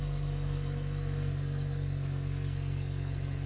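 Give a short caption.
BMW E60 M5's 5.0-litre V10 idling steadily through a custom aftermarket exhaust, with no revving.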